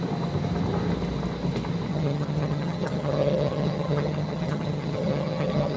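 Thick spiced gravy boiling in a steel kadhai on a gas stove, a steady bubbling.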